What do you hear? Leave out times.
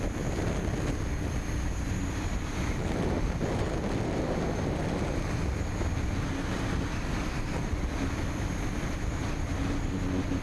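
A hexacopter's six rotors running steadily in flight, heard close up through a keychain camera mounted on the frame, with a thin high whine over the hum.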